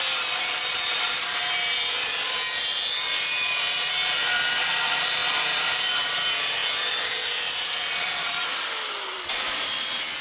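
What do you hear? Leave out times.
Angle grinder with a cut-off disc cutting steel box section.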